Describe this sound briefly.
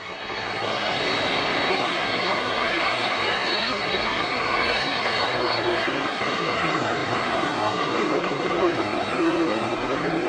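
Boeing 767-400ER's General Electric CF6-80C2 turbofans running at taxi power as the airliner rolls past, a steady jet hum with a clear mid-pitched tone held throughout.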